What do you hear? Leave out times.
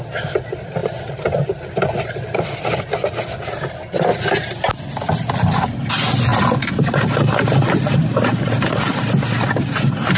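Towel rubbing and wiping up spilled water on the wooden floor of a cabinet.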